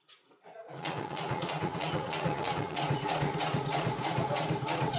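Domestic sewing machine stitching a zip onto trousers: the motor runs with a regular clatter of needle strokes, about four a second, starting about a second in and stopping just after the end.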